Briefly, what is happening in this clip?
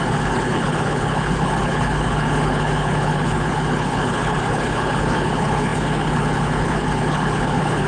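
A train running with a steady low hum.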